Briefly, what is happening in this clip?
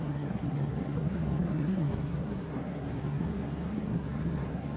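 Fan running steadily.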